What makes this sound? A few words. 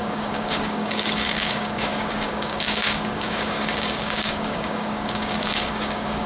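bread crust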